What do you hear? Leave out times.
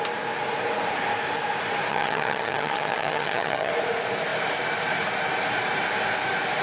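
Subway train running, heard from inside the passenger car: a steady rushing noise of wheels and track with a whine running through it.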